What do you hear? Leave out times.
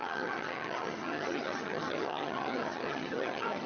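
Indistinct background chatter of several people talking at once, no single voice standing out.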